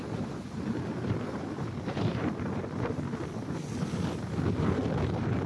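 Wind buffeting the microphone over sea waves breaking and washing against rock boulders, growing louder toward the end.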